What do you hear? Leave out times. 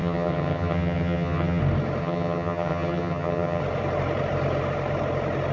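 Carrier Transicold reefer unit running steadily through the warm-up (heating) test of its automatic pretrip: the diesel engine's low drone with a steady higher hum over it.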